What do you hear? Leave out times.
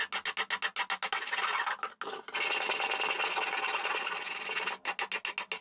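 Scattered light knocks and clicks.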